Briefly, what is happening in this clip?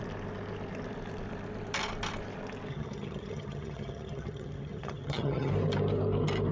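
Evinrude G2 outboard motor idling with a steady hum.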